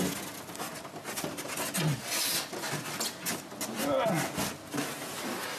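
Rigid foam insulation board being lifted and slid into place against a wall: scattered scrapes, rubs and knocks, with two short grunts about one and a half and four seconds in.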